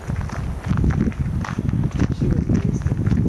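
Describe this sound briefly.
Footsteps walking on a dirt forest trail strewn with dry leaves, over a loud, rough low rumble.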